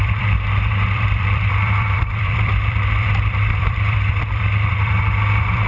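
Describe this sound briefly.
2008 Yamaha R1's inline-four engine running steadily at cruising speed, with heavy wind rush.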